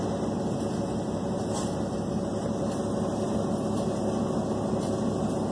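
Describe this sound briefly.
City bus engine and cabin noise heard from inside the bus.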